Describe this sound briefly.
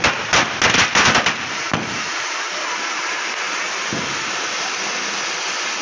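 Ground fountain fireworks (anars) spraying with a steady loud hiss.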